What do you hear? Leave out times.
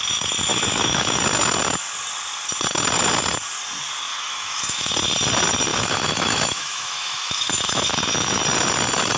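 Angle grinder with a cutting disc running with a steady high whine while it cuts grooves into a flour-mill millstone, dressing the worn grinding face.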